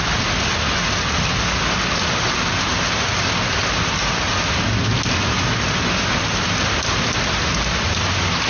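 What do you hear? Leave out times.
Steady heavy rain falling, with the first small hailstones mixed in, ticking sharply now and then.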